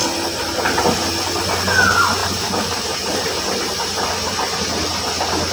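Steady hiss with a faint low hum underneath; a brief falling chirp-like sound about two seconds in.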